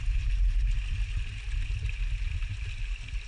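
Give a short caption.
Rumble of wind and handling on a handheld GoPro's microphone.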